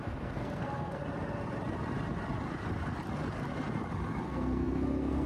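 Motorcycle engine running as the bike rides along a dirt track, with a steady low rumble; a steadier engine hum comes through near the end.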